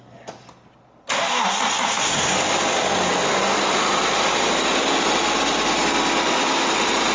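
Toyota 4A-FE 1.6-litre four-cylinder engine being started for the first time after a timing belt replacement. It catches suddenly about a second in and settles into a steady idle.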